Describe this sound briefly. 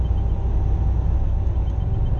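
Semi truck's diesel engine and road noise heard inside the cab at steady highway speed: a constant low drone.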